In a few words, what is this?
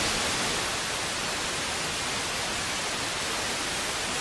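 radio static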